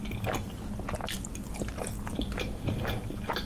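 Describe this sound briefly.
Close-miked chewing and biting of steamed chicken momo dumplings.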